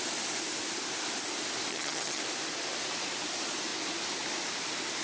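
Waterfall water spilling over rock ledges and splashing into a pool close to the microphone: a loud, steady rushing.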